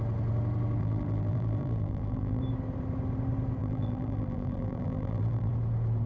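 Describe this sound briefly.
Deutz-Fahr DX 4.70 tractor's air-cooled diesel engine running steadily at low revs, its pitch shifting slightly a few times.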